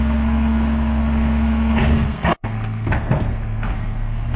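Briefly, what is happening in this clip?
Rear-loader garbage truck's diesel engine running steadily while trash carts are tipped into the hopper on the cart lifter, with scattered knocks and clatter of the plastic carts against the truck.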